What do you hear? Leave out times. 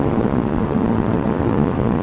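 Steady mechanical hum and rush of an underground railway station platform: an even rumble and hiss with a constant droning hum, unchanging throughout.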